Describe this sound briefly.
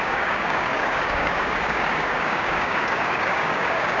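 Concert audience applauding steadily.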